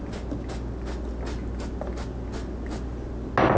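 Seasoning from a glass jar being worked over a pot of smashed potatoes: light ticking about four times a second over a steady low hum, with one sharp knock near the end.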